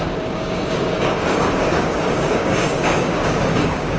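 New York City Subway R142A train running, a steady rumble of wheels on the track with repeated rail clacks. A steady tone stops about a second in, and a faint high-pitched squeal comes in around three seconds.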